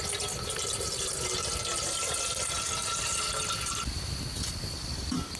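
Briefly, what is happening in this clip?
A few sharp clinks.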